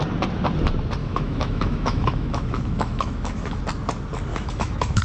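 A horse's hooves clip-clopping in a steady walking rhythm on a paved road, over a low rumble. A single loud knock comes just past four and a half seconds in, and the hoofbeats are fainter for about a second after it.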